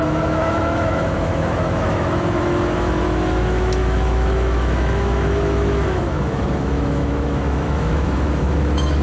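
Lincoln Mark VIII's 4.6-litre DOHC V8 at full throttle, heard from inside the cabin, revving steadily higher toward about 6,000 rpm. About six seconds in it drops in pitch with an upshift, then pulls and climbs again.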